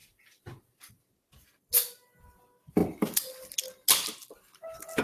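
Irregular sharp knocks and clatter, some followed by short ringing notes.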